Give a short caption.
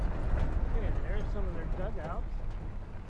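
Vehicle driving on a gravel dirt road.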